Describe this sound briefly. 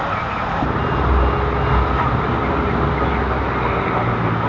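Steady freeway traffic noise.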